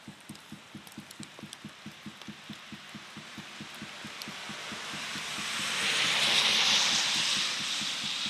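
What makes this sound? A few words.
car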